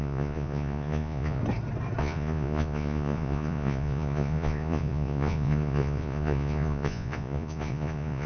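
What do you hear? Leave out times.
Blackpool "Boat" electric tram car running along the track, with a steady low hum under frequent short clicks from the wheels on the rails.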